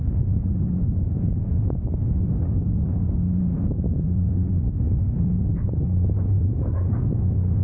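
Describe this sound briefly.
Wind buffeting the microphone of a camera mounted outside a vehicle, over a steady low engine rumble, as the vehicle drives slowly onto a car ferry.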